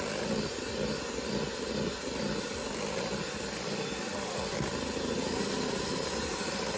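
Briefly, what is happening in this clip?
Electric hand mixer running steadily, its twin beaters whipping cream and condensed milk in a stainless steel bowl.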